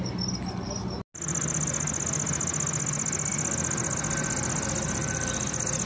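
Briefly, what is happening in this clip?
Crickets chirping at night.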